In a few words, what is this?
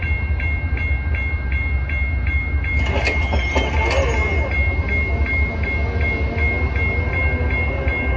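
crossing bell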